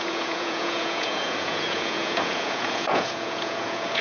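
Steady outdoor background hiss with a faint hum, broken by a small click and then one sharp knock about three seconds in.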